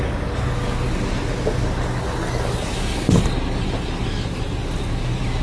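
Loaded dump truck's diesel engine idling, a steady low rumble. A single sharp knock about three seconds in.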